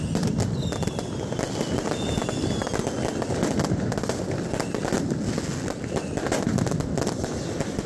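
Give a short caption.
Fireworks and firecrackers going off without a break, a dense run of bangs and crackles over the noise of a crowd.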